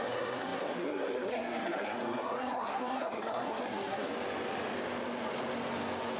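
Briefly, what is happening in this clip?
Several slingshot race cars running laps on a dirt track, their engines rising and falling in pitch as they go through the turns.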